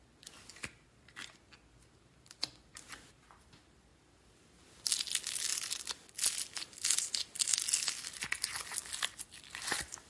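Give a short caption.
Slime, partly studded with foam beads, squished and pressed by hand in a glass dish.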